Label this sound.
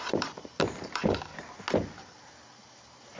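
baby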